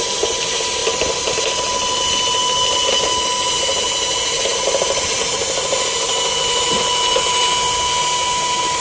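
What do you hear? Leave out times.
Small electric motor and gearing of a homemade LEGO-compatible monorail engine, run on a 9 V battery, whining steadily with a light rattle as it travels along the plastic monorail track. A few short clicks come through.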